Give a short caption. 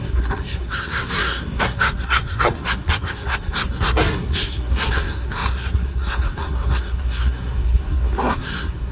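Pen nib scratching across drawing paper in quick, irregular inking strokes, faint. The pen is an old Fountain Pentel.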